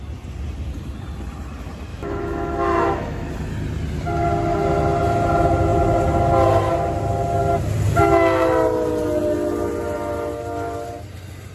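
Locomotive air horn sounding three blasts, a short one about two seconds in and then two long ones, the last falling in pitch as the train goes by, over the low rumble of the passing train.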